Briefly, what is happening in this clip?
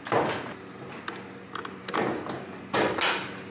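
Small clicks and knocks of a screwdriver and hands working the screws and plastic mounts of a torpedo heater's control circuit board: about nine short, sharp knocks spread unevenly.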